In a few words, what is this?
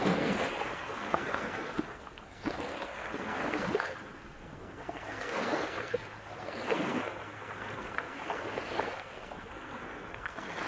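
sea waves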